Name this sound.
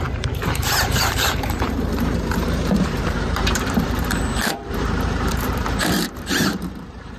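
auger parts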